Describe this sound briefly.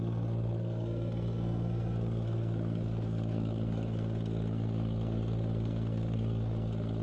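Tractor engine running steadily, heard from the hood right beside its upright exhaust stack.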